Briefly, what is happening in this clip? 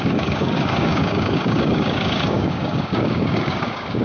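Sonalika DI 745 III tractor's three-cylinder diesel engine running under load as it pulls a tine cultivator through dry soil.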